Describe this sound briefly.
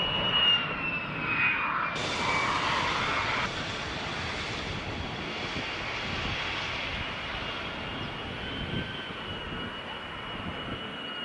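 F-35 Lightning II's single Pratt & Whitney F135 turbofan running during landing: a high whine over a broad jet roar, the whine sliding slowly down in pitch.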